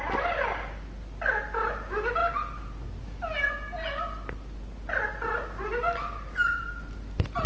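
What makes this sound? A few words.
cat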